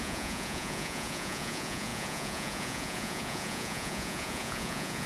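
Heavy monsoon downpour falling on wet pavement and parked motorcycles: a steady, even hiss of rain and splashing water.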